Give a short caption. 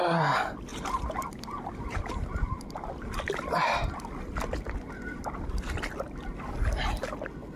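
Small fishing boat on the water: knocks, clatter and water movement as the boat is worked, over low rumbling thumps.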